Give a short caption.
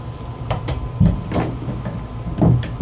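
Tongue-and-groove (Channel Lock) pliers clicking and clinking as they are handled and set on a towel-wrapped bathtub spout. Scattered sharp clicks and knocks.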